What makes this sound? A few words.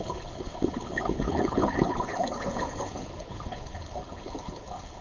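exhaled bubbles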